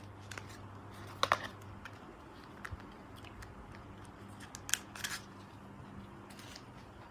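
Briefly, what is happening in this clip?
Hands handling phone packaging and accessories, with scattered clicks, taps and light rustles of cardboard, paper and a clear plastic phone case.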